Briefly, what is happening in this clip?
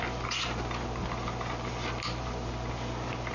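Clicks and rattles of a small metal-and-plastic tripod being handled and screwed onto a DJI Osmo gimbal handle.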